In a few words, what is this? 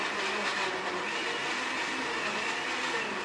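blender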